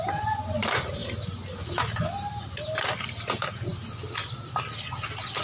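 Dry twigs and a plastic sack being handled on the ground by hand, giving several sharp snaps and crackles, the loudest about a second and a half and three seconds in. Under them run a steady high insect drone and a bird's short arching calls about every two seconds.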